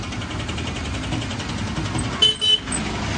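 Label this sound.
vehicle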